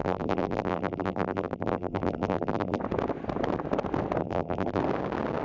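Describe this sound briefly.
Jet roar from an Airbus A380-800's four Engine Alliance GP7200 engines at takeoff power during the takeoff roll: a loud, steady, crackling rumble, with wind buffeting the microphone.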